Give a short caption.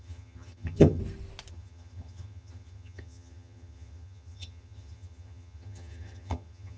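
The metal motor can of a disassembled Shurflo 12 V pump set down on a workbench.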